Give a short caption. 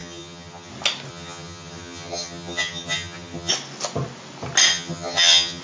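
Irregular clicks and knocks of a baby's hands patting and scraping a plastic tray as he picks up rice.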